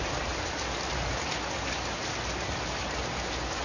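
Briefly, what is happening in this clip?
Heavy downpour falling steadily: an even, unbroken wash of raindrops, with no thunder in this stretch.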